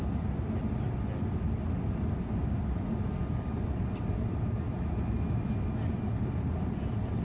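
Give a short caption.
Airliner cabin noise during descent, heard from a window seat: a steady low rumble of jet engines and airflow over the fuselage.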